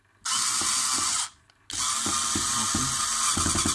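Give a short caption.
Ryobi electric screwdriver running in three bursts as it drives a terminal screw on an electric stove's terminal block.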